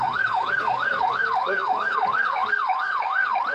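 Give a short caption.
Police car siren in a fast yelp.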